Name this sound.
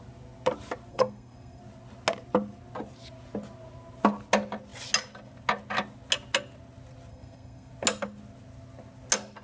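concrete saw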